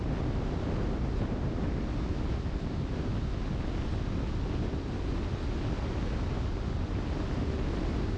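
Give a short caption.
Wind rumbling on the microphone over the steady wash of open-sea waves, with a faint steady hum underneath.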